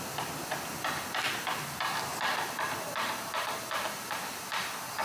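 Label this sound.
screwdriver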